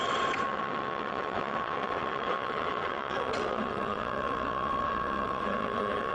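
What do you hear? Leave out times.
Lodge and Shipley engine lathe running under a turning cut on brass stock, the tool taking the diameter down: a steady machine din with a constant whine.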